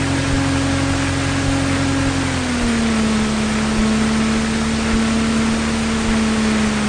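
Cessna 150's four-cylinder Continental O-200 engine running at about 1,000 RPM while taxiing, heard as a steady droning hum. Its pitch drops slightly about two and a half seconds in as the revs ease off.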